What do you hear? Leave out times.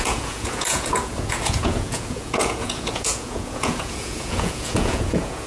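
Irregular small clicks and rustles from hat clips and cap fabric being handled, as caps are unclipped and clipped back onto the clips by their bills.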